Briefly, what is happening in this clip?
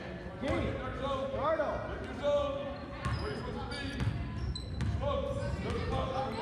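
A basketball bouncing on a hardwood gym floor during play, repeated sharp bounces among shoes on the court, with indistinct voices of players and spectators echoing in a large gym.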